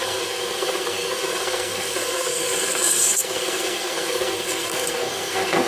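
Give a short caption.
Electric drill in a pillar stand running steadily, its tapered drill shank cutting a tapered hole into a white plastic plug held in a machine vice.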